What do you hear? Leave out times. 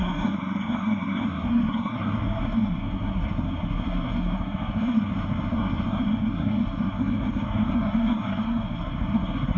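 A sandrail's engine running steadily, heard from a camera mounted on its hood.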